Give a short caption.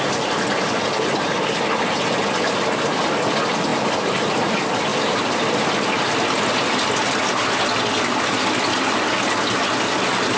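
Hot spring water pouring steadily from a pipe into a soaking tub, a continuous splashing gush.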